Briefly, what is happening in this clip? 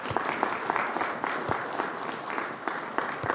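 Applause from a small gathering in a large hall.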